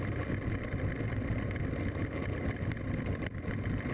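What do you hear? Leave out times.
Classic two-stroke scooter engine running steadily under way, heard from a camera on the scooter, with wind on the microphone and tyres rolling over a gravel road with occasional knocks from bumps.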